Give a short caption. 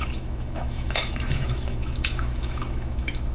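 Soft mouth sounds and swallowing as a person drinks from a plastic soda bottle.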